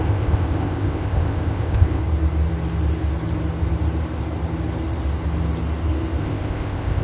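A steady low machine hum with several held low tones, unchanging throughout.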